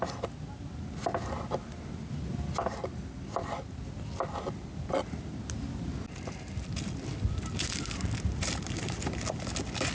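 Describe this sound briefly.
A kitchen knife cutting tomatoes and garlic on a wooden cutting board, each cut ending in a sharp knock of the blade on the wood.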